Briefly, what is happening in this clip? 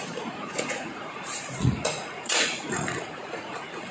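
Sharp plastic clicks and knocks from handling a Radiolink AT9S radio-control transmitter while a battery is fitted into its rear battery bay.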